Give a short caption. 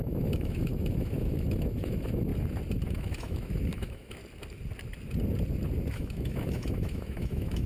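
Downhill mountain bike ridden fast over a dirt forest trail: a steady low rumble of wind buffeting the helmet microphone and tyres rolling over the ground, with occasional sharp clicks and rattles from the bike.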